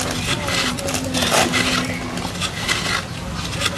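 Knife blade scraping fresh coconut flesh out of a half shell, a run of short rough scrapes repeated every half second or so.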